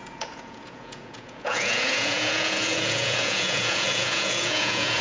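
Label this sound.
hand mixer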